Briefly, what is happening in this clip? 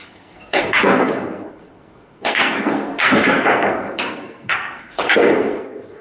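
Sharp clacks of heavy billiard balls striking each other, a dozen or so at uneven intervals, each ringing briefly in a large echoing hall. The clacks come from play at neighbouring tables, since the balls on the near table do not move.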